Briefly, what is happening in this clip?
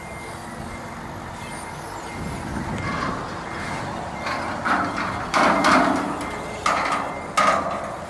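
Forklift reversing alarm beeping repeatedly over its running engine.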